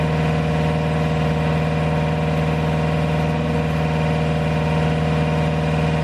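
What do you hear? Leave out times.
Diesel engine running at a steady, unchanging speed, powering the truck-mounted boom lift's hydraulics.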